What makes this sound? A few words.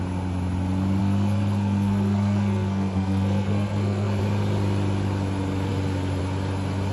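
car engine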